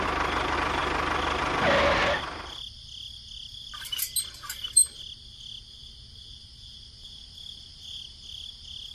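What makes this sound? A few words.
electric motor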